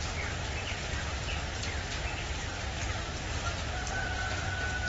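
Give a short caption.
Roosters crowing faintly.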